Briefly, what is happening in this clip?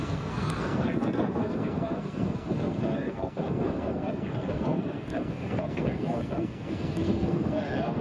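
Wind buffeting the microphone over the steady rumble of jet airliners taxiing.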